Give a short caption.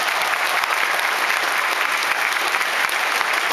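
Large theatre audience applauding: dense, steady clapping that holds at an even level throughout.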